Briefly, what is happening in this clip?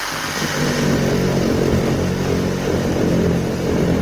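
Mako cordless reciprocating saw cutting through a thick wooden block.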